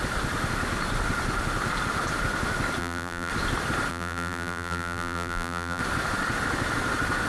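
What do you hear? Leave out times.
Small pit bike engine running at a steady speed, with a low rumble and a steady whine that holds one pitch.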